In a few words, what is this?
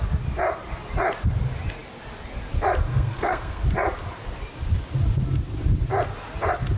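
dog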